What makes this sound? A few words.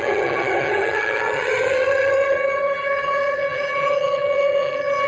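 siren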